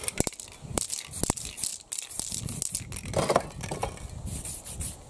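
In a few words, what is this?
spray can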